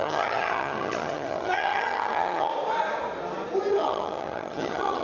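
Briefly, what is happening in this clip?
Voices shouting in a large echoing hall during an amateur boxing bout, with occasional short thuds.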